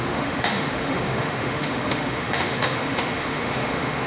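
Metal chopsticks clicking against small ceramic side-dish plates: a few sharp, separate clicks, the loudest about half a second in and a pair near three seconds, over a steady low room hum.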